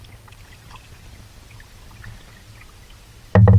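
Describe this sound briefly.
Canoe being paddled on calm water: a low steady wash of water with scattered knocks of the paddle against the canoe, two of them sharp and loud.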